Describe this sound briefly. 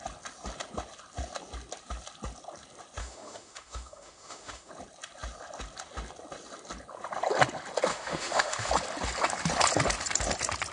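Dogs moving through shallow lake water: a run of soft, regular thumps.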